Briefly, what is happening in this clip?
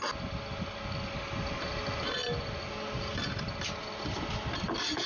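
A hand file rasping back and forth over a rusty iron sickle blade to clear the rust, in quick even strokes.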